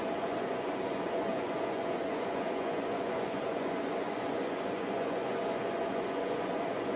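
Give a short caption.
Film projector running with a steady whirring hiss, holding two constant tones, one midrange and one high.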